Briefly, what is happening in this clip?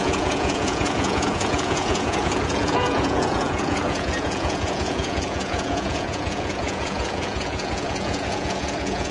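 A vehicle engine running steadily with a fast, even pulse.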